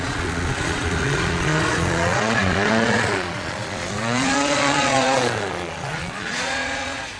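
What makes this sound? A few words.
snowmobile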